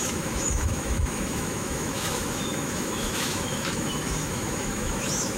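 Insects trilling in a steady, high-pitched drone, with a few short high chirps over it and two low thumps about half a second in.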